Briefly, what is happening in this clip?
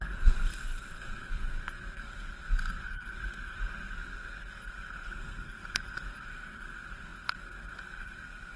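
Wind buffeting an action camera's microphone as a low rumble, under a steady hiss.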